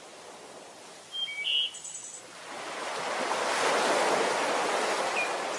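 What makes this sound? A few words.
ocean waves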